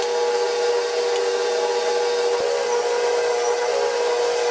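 KitchenAid Professional 600 bowl-lift stand mixer's 575-watt motor running at low speed with a steady whine, its flat beater turning through cookie dough as flour is mixed in.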